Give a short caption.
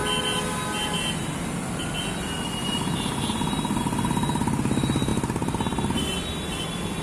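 Busy city street traffic heard from a moving auto-rickshaw: engines running all round.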